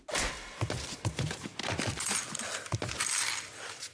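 Playback of a mixed action fight-scene soundtrack: a dense run of thuds and impacts with footstep foley and scuffs, starting abruptly.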